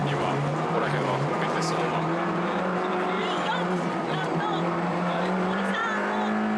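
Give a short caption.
Honda Integra Type R (DC2) four-cylinder engine, breathing through a 5ZIGEN exhaust manifold and Fujitsubo muffler, heard from inside the cabin at full rally pace: the revs climb and drop again and again as the driver accelerates, lifts and changes gear.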